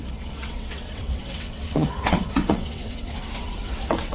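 A hand mixing and rubbing a thick spice masala against a ceramic plate, with a few short scraping strokes around two seconds in and again near the end, over a steady low hum.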